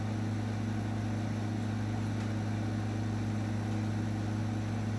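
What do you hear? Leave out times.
Steady low machine hum.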